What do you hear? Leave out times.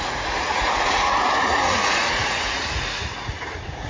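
Arrma Typhon 6S brushless electric RC buggies racing on a dirt track: motor whine and tyre noise swelling and fading as the cars pass, with wind on the microphone.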